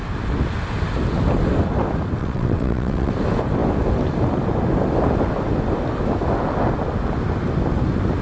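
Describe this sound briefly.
Strong wind buffeting the microphone, with water rushing and splashing as sailing dinghies and windsurfers plane through choppy, wind-blown waves. The sound is a steady, gusty rush that rises and falls throughout.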